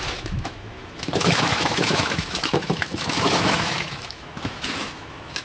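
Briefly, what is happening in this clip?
Husked corn cobs poured from a plastic crate into a big pot of boiling water, clattering against each other and the pot and splashing. It comes in two pours.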